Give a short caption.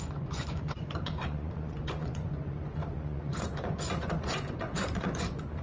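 Socket ratchet clicking in quick runs as a bolt on a mower's belt guard is worked loose.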